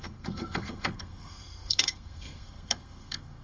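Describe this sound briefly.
Irregular metallic clicks and ticks of an Allen key being turned by hand in a car's front brake caliper guide bolt, undoing the bolt.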